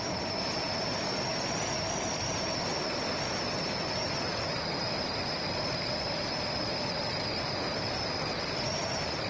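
A car driving steadily along a country road: an even hiss of tyre and wind noise, with a thin high-pitched whine that wavers slightly over it.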